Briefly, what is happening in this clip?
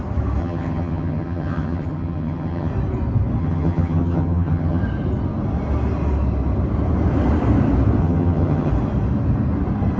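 Double-stack intermodal container well cars of a freight train rolling past. Steel wheels make a steady rumble and rattle on the rail, with recurring clicks.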